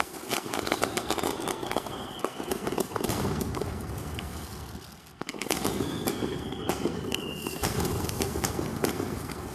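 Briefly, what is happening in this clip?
Mascletà firecrackers going off in a dense, continuous barrage of rapid bangs.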